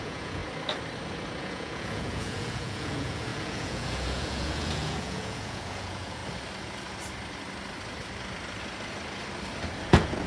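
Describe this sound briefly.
Bucher rear-loader garbage truck at the kerb: engine running steadily with a few sharp metal clanks.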